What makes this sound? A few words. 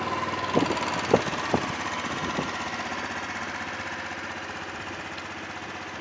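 scooter engine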